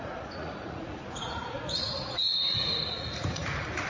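Referee's whistle in a gym: a couple of short shrill peeps, then one loud, piercing blast lasting about a second, just past the middle, over crowd chatter.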